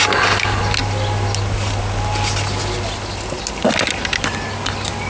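Light clicks and knocks of a handheld insulation resistance tester and its test leads being handled, with a quick cluster of louder clicks about four seconds in, over a steady low hum.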